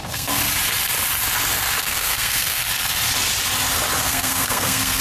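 Food sizzling on a hot Little Griddle flat-top over a gas grill. The sizzle starts suddenly about half a second in, as food goes onto the griddle, and then runs on evenly.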